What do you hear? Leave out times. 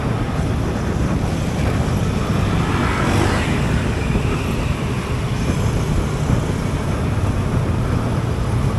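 Wind rushing over an action camera's microphone while riding a Honda Beat scooter, its small single-cylinder engine running steadily beneath it, with road traffic around.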